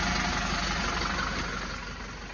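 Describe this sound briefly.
MAN TGL 8.180 box truck's four-cylinder diesel engine idling steadily.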